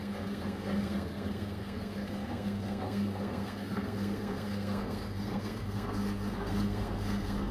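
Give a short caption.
Motor-driven cabbage shredding machine running with a steady hum, while whole cabbage heads are pushed against its cutter and sliced into fine shreds.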